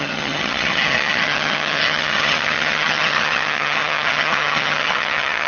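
Wind rushing over open ground and across the microphone, a steady noise that swells about halfway through.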